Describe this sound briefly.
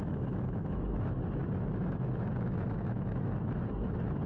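Longboard wheels rolling over pavement: a steady, loud rumble.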